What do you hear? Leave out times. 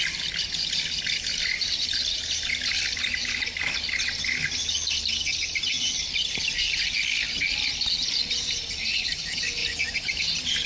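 Dense, continuous twittering and chirping of edible-nest swiftlets, many calls overlapping without a break: the lure call used to draw swiftlets to a swiftlet house. A steady low hum runs underneath.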